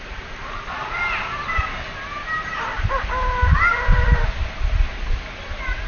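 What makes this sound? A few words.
animal call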